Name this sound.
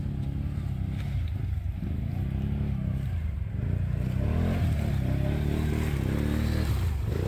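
ATV engine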